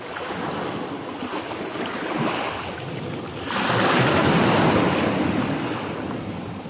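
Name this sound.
sea waves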